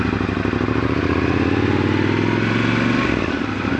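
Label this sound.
motorcycle engine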